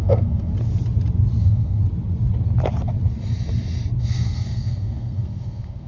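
Low rumble of a car driving, heard from inside the cabin, slowly fading toward the end.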